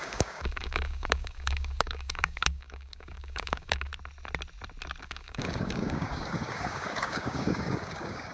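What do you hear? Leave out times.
Storm wind and water around a Hobie Adventure Island sailing trimaran running downwind in a gale: first an even hiss of rain and wind.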